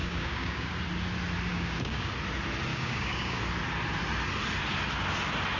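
Steady hum of road traffic and a running car engine, with one sharp click about one and a half seconds in.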